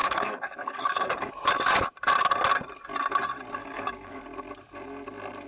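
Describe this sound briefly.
Underwater audio from a camera rigged on a fishing line while a hooked tope pulls on it.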